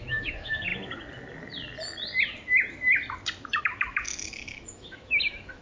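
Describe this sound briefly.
Nightingale singing a continuous run of varied phrases.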